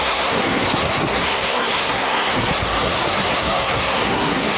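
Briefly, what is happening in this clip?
Surf washing steadily onto a beach, with wind gusting on the microphone.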